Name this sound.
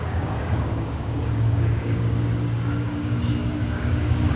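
road traffic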